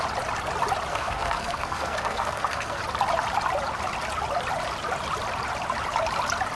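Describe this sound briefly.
Small stream trickling and babbling steadily, a dense, even patter of water.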